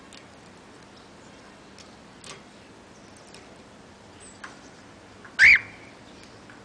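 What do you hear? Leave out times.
Cockatiel beak pecking and chewing at a toy in a wire cage: scattered light clicks and taps.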